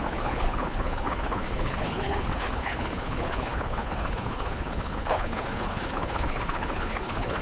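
Steady low outdoor noise, with scattered voices of people talking and a few faint clicks.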